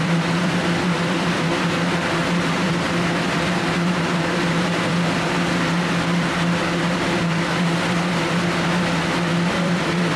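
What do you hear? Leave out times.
Kawasaki R211A subway car standing at a station with its on-board equipment running, a steady hum with a low tone over an even rush of air.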